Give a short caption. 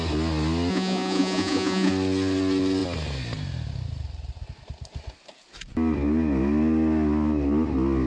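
Enduro dirt bike engine revving up and down again and again as its rear wheel struggles in ruts too deep to ride out of, with clattering from the bike.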